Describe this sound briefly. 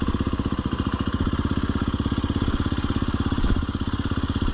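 Husqvarna FE 250 dirt bike's four-stroke single-cylinder engine running continuously under way, its revs rising and falling a little with the throttle.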